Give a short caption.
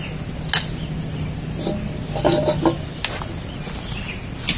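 A series of sharp clicks and snaps at irregular intervals, about eight in all.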